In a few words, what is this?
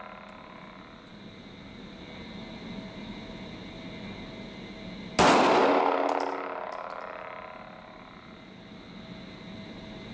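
pistol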